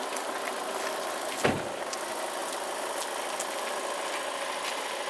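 Car engine and road noise running steadily, with light rattles and one loud thump about one and a half seconds in.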